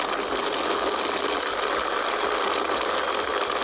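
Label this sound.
blender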